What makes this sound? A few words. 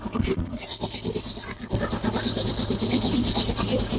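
boat engine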